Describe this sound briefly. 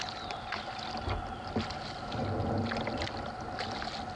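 Sea kayak being paddled on calm water: paddle blades dipping and dripping, with a few sharp knocks.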